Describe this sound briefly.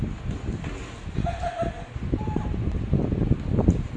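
Small knocks and rustling from monkeys moving about on a tiled counter.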